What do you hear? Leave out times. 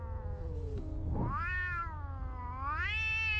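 Cats in a face-to-face standoff yowling at each other: long, wavering wails that rise and fall in pitch, one after another with hardly a gap. This is a territorial confrontation that could turn into a fight.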